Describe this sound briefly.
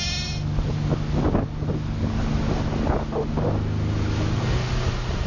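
Fishing boat under way at trolling speed: Yamaha 250 outboard running with a steady low hum, wind buffeting the microphone and water rushing and slapping along the hull.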